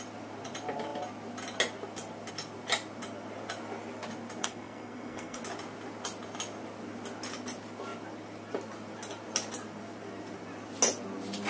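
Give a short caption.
Scattered small metallic clicks and clinks of metal parts and hand tools being handled during reassembly of a PCP air compressor.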